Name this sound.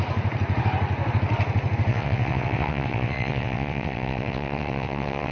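engine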